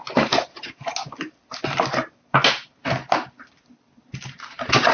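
White cardboard box being opened by hand: a string of short, irregular rustles and scrapes of cardboard as the lid and flaps are pulled open.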